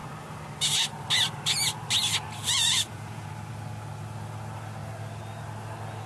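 Five short, high-pitched mouth squeaks, wavering in pitch, in quick succession about one to three seconds in. A hunter's predator call, squeaked with the lips to call in a bobcat.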